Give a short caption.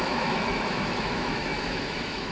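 Jet engines of an easyJet Airbus A320-family airliner running at high power as it rolls along the runway.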